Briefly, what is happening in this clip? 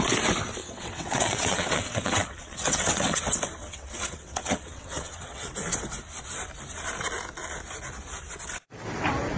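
Dogs tearing and chewing a cardboard box and the white foam packing inside it: a continuous, uneven run of crunching, ripping and crackling.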